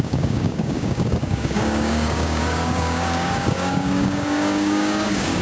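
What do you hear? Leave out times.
Holden VP Commodore's V6 engine heard from inside the cabin at race pace, climbing in pitch under acceleration again and again and dropping back between pulls, over steady wind and tyre noise.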